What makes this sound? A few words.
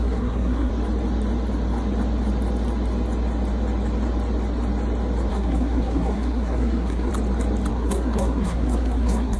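rabbit chewing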